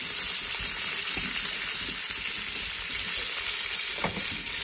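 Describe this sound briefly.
Pieces of fish frying in hot oil in an aluminium pot, a steady sizzle.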